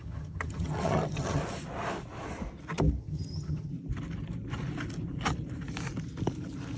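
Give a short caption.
An axe striking a log while stripping its bark: a few scattered knocks.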